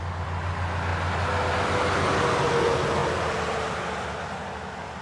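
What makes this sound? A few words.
truck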